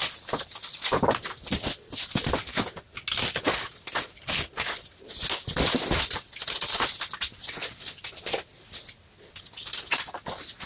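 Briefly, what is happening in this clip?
Utility knife slicing through cardboard backing, with cardboard offcuts being pulled away and moved about: a run of short, irregular scraping and tearing strokes.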